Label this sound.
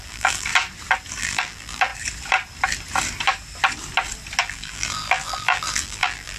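water buffalo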